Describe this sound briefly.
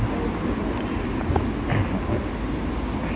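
Street traffic noise.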